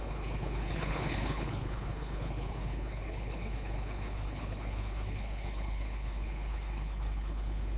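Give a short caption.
GMC C7500 truck's Duramax diesel engine idling steadily.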